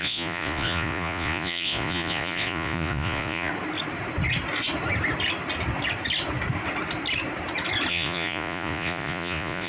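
Pet budgerigars chirping and squawking in short, scattered calls, over a low steady rumble.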